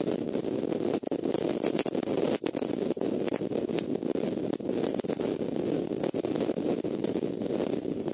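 Wind noise on the eagle nest camera's outdoor microphone: a steady low rushing, with a few faint clicks.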